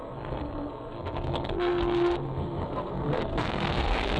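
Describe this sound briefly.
Dashcam audio from inside a moving car: loud, distorted road and engine noise.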